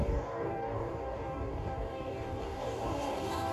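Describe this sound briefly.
Diesel locomotive air horns in a string of short clips.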